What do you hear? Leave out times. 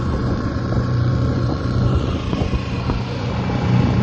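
A small skiff's outboard motor running steadily under way.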